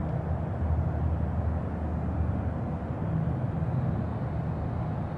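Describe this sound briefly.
Steady low rumble of distant traffic.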